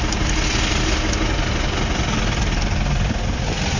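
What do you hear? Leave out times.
Inside a moving vehicle's cab.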